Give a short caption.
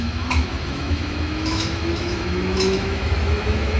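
Electric train accelerating away from a station, heard from inside the car: a traction motor whine rising steadily in pitch over a growing rumble of wheels on the track. A few sharp clicks and knocks come through.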